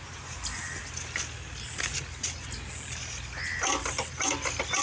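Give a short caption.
Birds calling.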